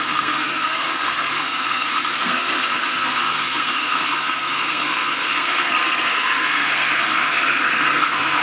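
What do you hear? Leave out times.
Vertical band saw running steadily while wood slabs are fed through it and ripped into boards: a continuous machine noise, most of it high-pitched.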